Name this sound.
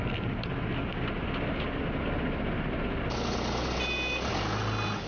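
forklift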